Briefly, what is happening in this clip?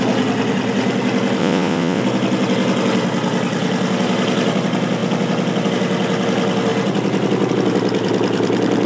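2012 Honda Fury's 1312 cc V-twin idling steadily through aftermarket Vance & Hines exhaust pipes.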